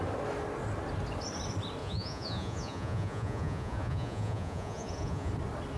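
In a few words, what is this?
birds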